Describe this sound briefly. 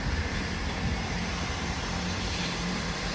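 East Midlands Railway Class 222 Meridian diesel unit pulling out of the station.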